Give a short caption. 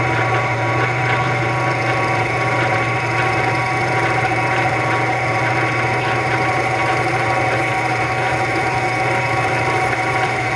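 Metal lathe running with a 5/8-inch twist drill cutting into a spinning aluminium billet, a steady machine whine with several held tones.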